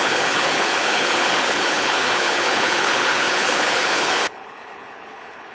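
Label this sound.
machine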